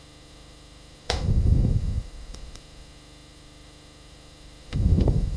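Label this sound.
microphone puffs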